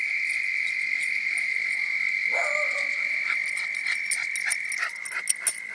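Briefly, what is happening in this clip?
A steady, high-pitched chorus of insects.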